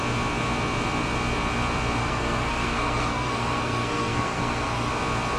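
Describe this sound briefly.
Heat pump outdoor unit running in heat mode with its outdoor fan switched off by a mild weather switch: the compressor gives a steady hum with several steady tones. The fan is held off to keep head pressure down on a mismatched system.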